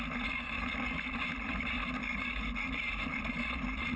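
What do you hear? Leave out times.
Steady rushing noise of wind buffeting an action camera and tyres rumbling over a dirt trail while mountain biking.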